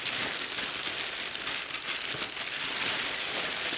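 Thin clear plastic bag being opened and handled, crinkling in a dense, continuous crackle.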